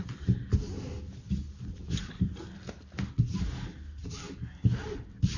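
A rolled diamond painting canvas being unrolled and pressed flat by hand on a wooden table: irregular rustling and crinkling of the stiff sheet, with soft knocks as the hands smooth it down.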